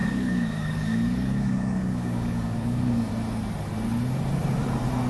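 Lamborghini supercar's engine running with a deep note that keeps rising and falling in pitch, as with light blips of the throttle while it rolls slowly.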